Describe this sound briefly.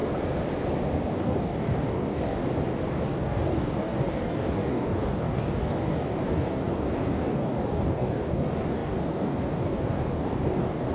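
Steady rush of a small rocky stream running over stones and riffles.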